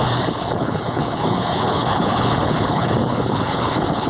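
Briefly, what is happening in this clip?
WDP-4 EMD diesel locomotive's horn sounding over the steady rumble of the running train.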